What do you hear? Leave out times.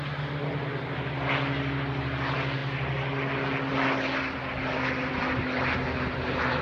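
Propeller aircraft engine running steadily, its pitch rising and falling slightly a few times, typical of a plane working over a wildfire.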